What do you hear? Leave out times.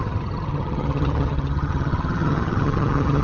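Royal Enfield Classic 350's single-cylinder engine running while the motorcycle is ridden along a road.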